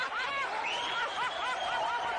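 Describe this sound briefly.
Very high-pitched giggling laughter, a fast run of rising-and-falling giggles ending in a longer drawn-out note.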